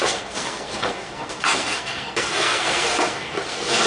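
Cardboard packaging being handled: rustling and scraping of a cardboard box and boxed toy figures, with a few light knocks.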